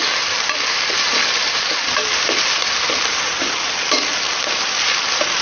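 Sliced red onions sizzling in hot oil in a large aluminium pot, stirred with a spatula, with a few light clicks of the spatula against the pot.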